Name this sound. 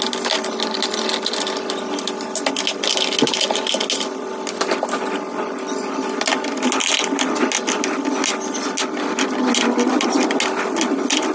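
hand tools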